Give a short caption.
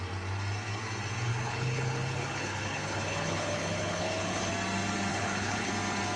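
Electric stand mixer running, its whisk beating a meringue for buttercream.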